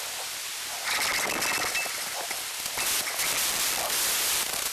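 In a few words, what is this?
radio static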